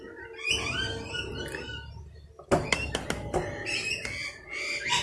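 Camera being handled and repositioned: a few sharp clicks and knocks starting about halfway through, over faint high chirping.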